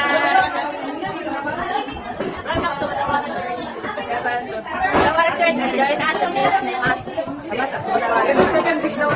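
Several people chattering at once, their voices overlapping with no single speaker standing out.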